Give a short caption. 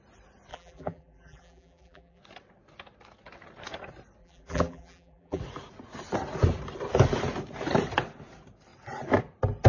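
Cardboard box and paper packaging rustling, with scattered knocks as a cordless jigsaw is lifted out of its box and set down on a tabletop.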